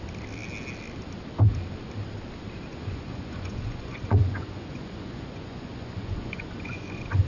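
Small waves slapping against a plastic kayak hull: three soft low thumps about three seconds apart over a faint steady background of water.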